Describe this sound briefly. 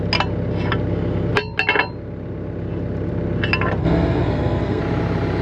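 Mini excavator's diesel engine idling steadily, while steel tools and parts clink and tap against the thumb cylinder pin and its bracket.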